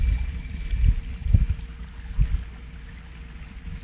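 Water gurgling and lapping against the hull of an inflatable boat under way, with a few irregular low thumps and a faint steady hum from the Minn Kota trolling motor.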